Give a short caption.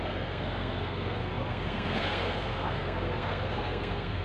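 Truck-mounted concrete boom pump's diesel engine running steadily, a low even hum under general street noise.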